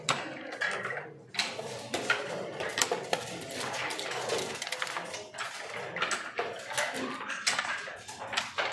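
Backgammon checkers and dice clicking and clattering on the board during quick moves, a run of sharp clicks and knocks.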